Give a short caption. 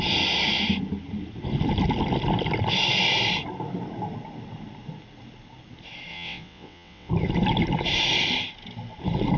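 Scuba diver breathing through a regulator underwater.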